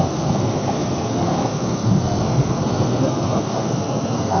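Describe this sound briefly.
A high waterfall pouring down a rock face, with swollen, muddy water rushing over boulders: a steady, even rush throughout.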